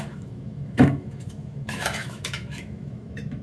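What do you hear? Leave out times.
A metal spoon clinking and scraping against stainless steel bowls and a pull-tab can as wet cat food is opened and spooned into three bowls: irregular sharp clinks and scrapes over a steady low hum.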